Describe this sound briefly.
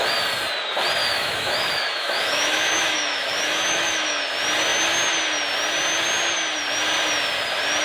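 Bosch cut-off saw running with a steel rod ground against its abrasive wheel to sharpen a point.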